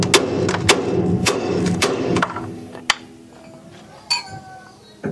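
Hammer blows on the steel spindle and steering arm of a 1964 Chevy Nova's front suspension, about two a second, each one ringing. The strikes stop about three seconds in and the ringing fades.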